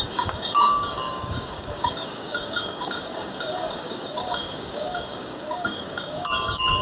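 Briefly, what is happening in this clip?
Sheep and goat pen sounds: bell-like clinks a few times and many short high chirps.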